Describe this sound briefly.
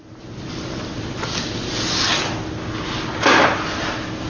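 Scattered light taps and clinks of kitchen utensils and dishes being handled, over a steady low room hum.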